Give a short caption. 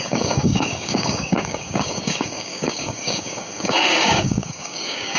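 Footsteps and the rustle of plants brushing past as someone walks through a banana grove.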